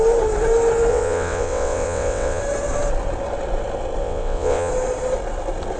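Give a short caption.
Burromax electric minibike under way.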